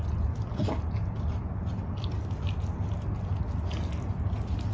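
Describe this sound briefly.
Samoyed gnawing and licking a pork bone: a run of small clicks and scrapes of teeth on bone.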